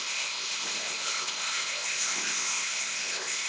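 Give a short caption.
A power tool working steel, running steadily without a break: a continuous high, hissing whir.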